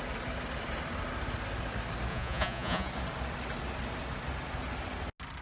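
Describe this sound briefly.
Diesel engines of Massey Ferguson tractors running hard under heavy load, hauling a loaded trolley through wet mud.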